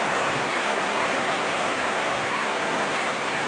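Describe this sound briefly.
Heavy rain falling steadily, a continuous even hiss that holds the same strength throughout.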